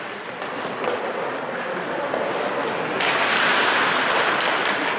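Ice hockey play on an indoor rink: skates scraping the ice with sharp clacks of sticks and puck, and a louder rushing hiss from about halfway through.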